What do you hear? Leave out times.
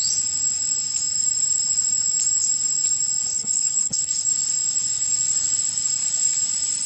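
Insects trilling in a steady, high, continuous tone, with a few brief rising chirps over it.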